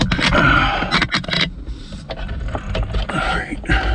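Dash cam power cable being pulled and worked into a car's headliner trim: a burst of scraping and rustling with sharp clicks for about the first second and a half, then softer scattered rubs and clicks.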